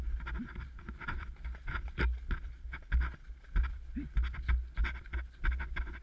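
Footfalls of a ridden horse on a snowy trail, a run of irregular thuds a few times a second, under a heavy low rumble from the camera riding along on the rider.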